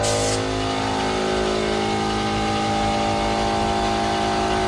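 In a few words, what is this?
spray gun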